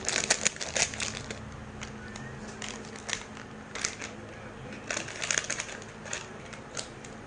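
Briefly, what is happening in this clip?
Plastic chocolate-drink sachets crinkling as they are handled and cut open with scissors, in irregular bursts with quieter pauses between.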